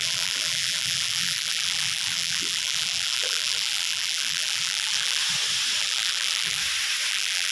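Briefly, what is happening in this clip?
Sliced bitter gourd and onions sizzling steadily as they stir-fry in a wok, with a few light scrapes and knocks of the spatula against the pan.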